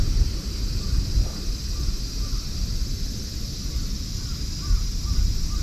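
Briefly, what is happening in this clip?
Outdoor ambience.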